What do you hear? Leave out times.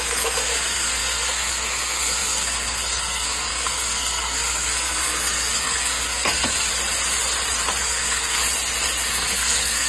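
Chopped beef and diced sausage frying with a steady sizzle in a nonstick pan.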